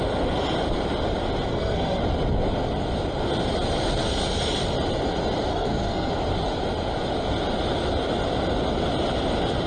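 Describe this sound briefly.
Sea surf breaking and washing over rocks, a steady rushing that swells in several surges, with wind buffeting the microphone.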